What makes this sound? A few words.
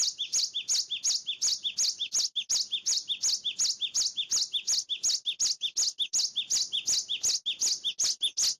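tit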